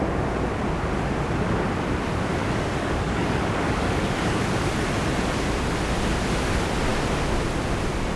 Taitung City, Taiwan - sound of the waves at night
Sitting on the beach, The sound of the waves at night, Zoom H6 M/S
16 January, 18:36